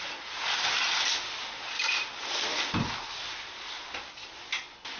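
Shower curtain rod being handled and taken down: rustling and scraping, a sharp click about two seconds in, a knock about a second later, and a small click near the end.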